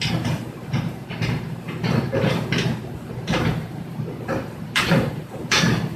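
Light, irregular metallic clicks and taps from a wire shelf and metal frame being handled and fitted together, with two sharper clicks about four and a half and five and a half seconds in.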